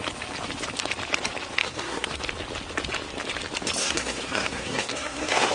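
Thick spinach purée bubbling and spitting in a metal pan over the fire as ghee is drizzled in, a steady crackle of many small pops. Near the end a metal spatula stirs through it, briefly louder.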